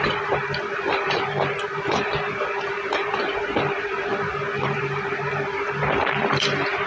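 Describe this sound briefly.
Close-miked chewing of stir-fried green beans, carrots and tuna.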